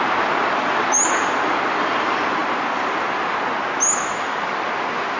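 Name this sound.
flowerpecker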